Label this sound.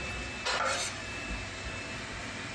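chopping board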